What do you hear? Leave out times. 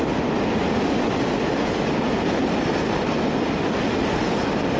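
A freight train passing at speed: a loud, steady rumble of steel wheels on the rails with the clatter of wagons rolling past.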